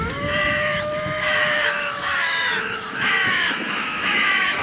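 Crows cawing over and over in quick succession, over a steady held tone that rises at the start and steps lower about halfway through.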